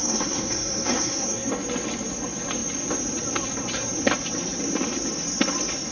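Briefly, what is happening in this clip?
A steady high-pitched chorus of insects, with scattered sharp clicks over it.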